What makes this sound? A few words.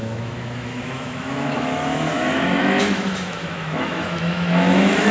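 car engine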